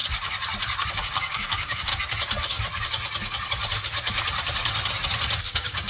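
Wire balloon whisk beating eggs in a non-stick pot: a fast, steady scraping rattle of the wires against the pot's sides and bottom. It stops shortly before the end.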